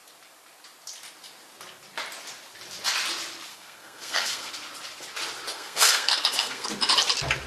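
Footsteps crunching and scraping over fallen plaster and debris on a hard floor, in irregular bursts that grow louder and busier about five and a half seconds in, with a dull thud near the end.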